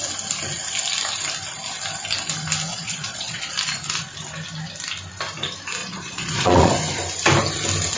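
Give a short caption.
Chopped onions sizzling in hot oil in a metal karahi, a steady hiss.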